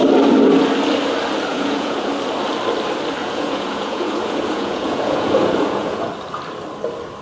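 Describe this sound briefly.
A 2004 wall-mounted Armitage Shanks Melrose toilet flushing.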